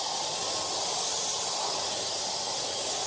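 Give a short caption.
Hand-held hair dryer running steadily: an even, unbroken hiss of blown air.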